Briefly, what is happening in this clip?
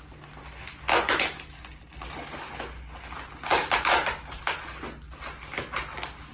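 Plastic packaging wrap crinkling and crackling as it is squeezed and pulled at by hand.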